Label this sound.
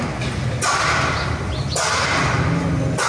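birds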